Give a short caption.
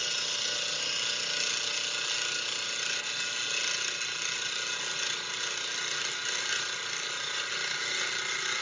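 A hand-held turning gouge cuts a large wooden blank spinning on a wood lathe, making a continuous scraping hiss with steady tones underneath.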